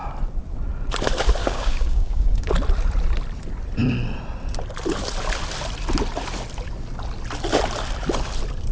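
A hooked red drum thrashing and splashing at the water's surface beside a kayak, in several irregular bursts, over a steady low rumble of wind on the microphone.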